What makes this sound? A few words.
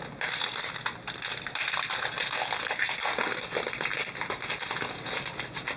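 card pack wrapper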